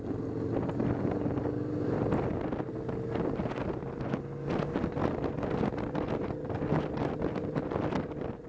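Motorcycle engine running steadily at cruising speed while riding, with wind buffeting the microphone in frequent gusts.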